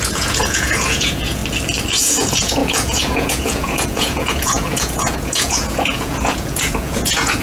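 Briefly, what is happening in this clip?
Close-miked eating of a smoked chicken leg: soft, scattered wet chewing and lip-smacking clicks as the meat is bitten and chewed.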